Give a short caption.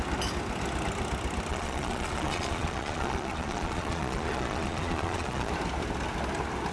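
Case steam traction engine running steadily as it moves along on its steel-cleated wheels, with other tractor engines running in the background.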